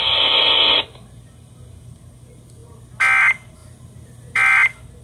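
Midland NOAA weather radio's speaker: a hiss that grows louder and cuts off about a second in, then, after near silence, two short buzzy data bursts about a second and a half apart, the SAME end-of-message code that closes a severe thunderstorm warning broadcast.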